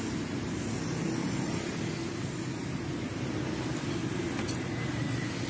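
A steady low background rumble, even and unbroken, with a faint light click about four seconds in.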